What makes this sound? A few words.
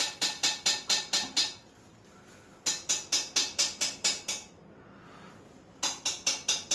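water tap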